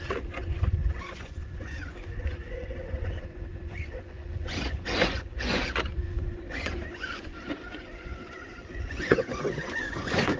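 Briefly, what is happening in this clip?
Brushless electric drive of an RC rock crawler (Hobbywing Xerun AXE motor and ESC) whining steadily as it crawls up a dirt bank.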